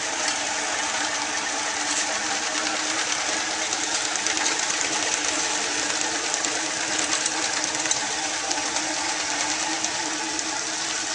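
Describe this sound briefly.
Rose Mfg. 20-inch Rociprolap vibratory flat lap running steadily: an even motor hum under a continuous gritty hiss, with scattered small clicks as rock specimens in their retaining rings work across the pan in 500-grit slurry.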